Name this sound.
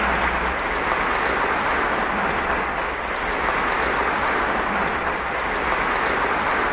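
applause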